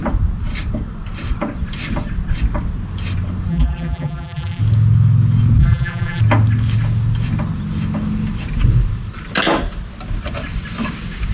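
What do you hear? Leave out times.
Scattered light clicks and scrapes of hands and a screwdriver working a car headlight assembly loose.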